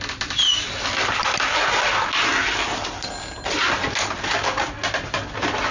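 Latex twisting balloon squeaking and rubbing as hands squeeze and twist it into the snake's head and tongue: short high squeaks, rustling and scattered clicks, with a longer squeak about halfway through.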